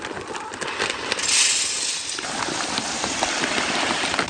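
Chicken feed pellets poured from a bag into a galvanized metal feeder: a steady rushing patter of pellets striking the metal, loudest about one and a half seconds in, cutting off abruptly just before the end.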